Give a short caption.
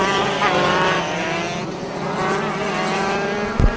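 Two-stroke racing kart engines running at a distance, their revs rising and falling as they go through the corners, several engines overlapping.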